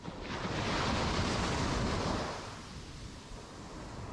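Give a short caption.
Ocean surf breaking close on a sandy beach: a continuous wash that swells with each breaking wave.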